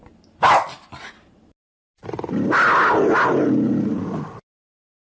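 A dog barks sharply about a second in, with a fainter bark just after. After a short pause comes a single long, rough big-cat roar lasting about two and a half seconds.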